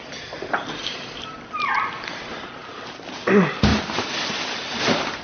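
Plastic carrier bags rustling as they are carried and set down on a counter, with scattered knocks, a short falling squeak about halfway, and a single thump a little after three seconds in.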